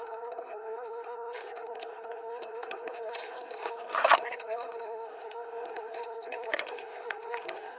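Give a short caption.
Scattered clicks and knocks as a gas can and a chainsaw are handled in a plastic truck-bed liner.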